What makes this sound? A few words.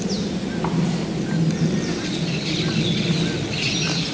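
bird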